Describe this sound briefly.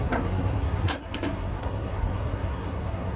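Semi-truck diesel engine running with a steady low rumble.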